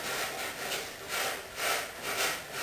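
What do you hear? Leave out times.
Sleeping English Cocker Spaniel breathing noisily as it dreams.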